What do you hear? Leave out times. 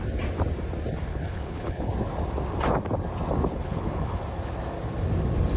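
Ferry's engines rumbling and its propeller wash churning the water against the quay as it berths, with wind buffeting the microphone.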